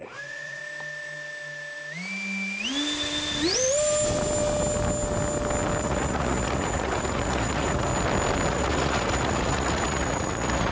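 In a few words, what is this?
ducted fan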